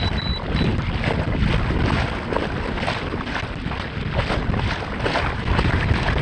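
Kayak moving through choppy sea water: water rushing and splashing along the hull, with wind buffeting the microphone. A few quick high beeps sound about half a second to half a second in.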